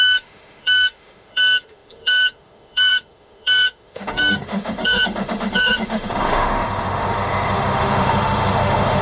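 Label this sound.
truck engine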